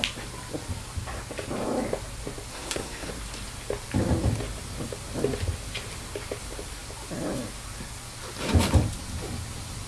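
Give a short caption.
A puppy's paws tapping and scrabbling on a glass-topped cardboard box, with irregular knocks.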